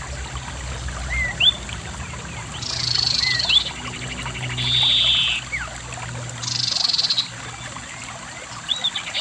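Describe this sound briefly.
Shallow stream running over rocks, with birds chirping in thin rising and falling whistles.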